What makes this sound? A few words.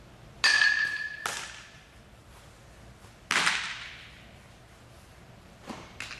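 softball bat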